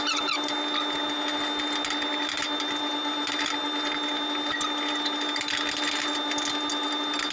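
The original tire of a JET 18-inch bandsaw's upper wheel being worked off the wheel rim by hand: irregular clicks, scrapes and rubbing, with a few short squeaks early on, over a steady hum.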